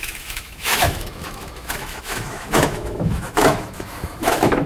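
GoBoard foam tile backer board being folded back and forth along a scored line to snap off the excess, with four short cracking creaks about a second apart.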